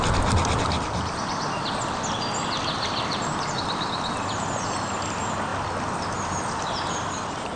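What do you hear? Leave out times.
A piece of deer bone being ground back and forth on a flat stone, a faint rhythmic scraping, shaping a primitive tick-remover tool.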